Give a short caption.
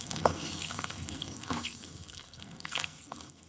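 Rustling and crinkling of a greasy paper food wrapper being handled.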